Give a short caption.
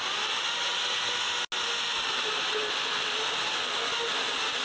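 Vevor portable bandsaw running and cutting through rusty steel pipe.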